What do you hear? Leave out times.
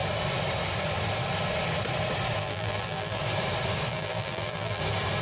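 Steady fan-like rushing hum, with a few faint taps of a wooden spatula stirring rice and lentils in a steel pot.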